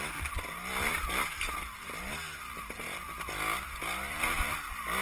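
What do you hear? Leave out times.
Trials motorcycle engine running at low revs, the pitch rising and falling in short blips of the throttle as the bike picks its way down a rocky section, with wind rumble on the microphone.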